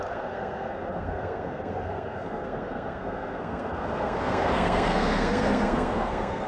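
Cars driving over a road bridge: a steady rush of traffic noise that swells to its loudest a little past halfway through, as vehicles pass, and then eases off.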